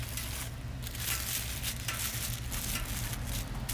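Plastic cling wrap crinkling in irregular bursts as it is spread over shaped bread-roll dough to cover it for proofing, over a steady low hum.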